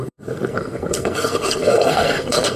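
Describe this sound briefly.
Steel lid on an iron karahi, clinking a few times against the rim, over a fish curry simmering quietly underneath.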